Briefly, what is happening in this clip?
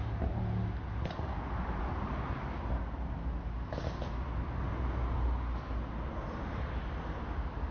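Steady road traffic on a busy city avenue: cars going by.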